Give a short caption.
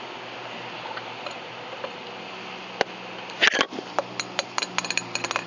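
Light taps and clicks on an upturned clear cup holding a beetle.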